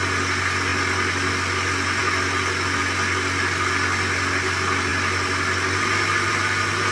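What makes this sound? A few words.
generator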